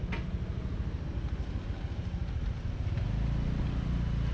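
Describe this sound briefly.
Motor scooter engine running steadily under way, heard from the rider's position.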